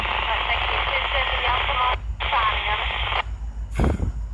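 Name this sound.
radio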